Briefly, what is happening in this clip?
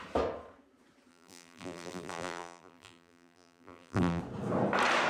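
Knocks and clatter of tools and fittings being handled.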